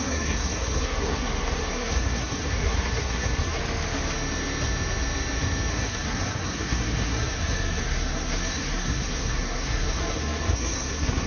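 Onboard sound of a 500-size radio-controlled UH-60 Black Hawk scale helicopter in flight: a steady high whine over a heavy low rumble. The whine's pitch shifts slightly about four seconds in and again near the end.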